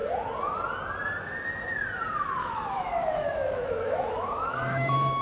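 Emergency vehicle siren wailing slowly, gliding up over about two seconds, falling again, then starting another rise. Just before the end a second siren cuts in with steady tones that switch back and forth.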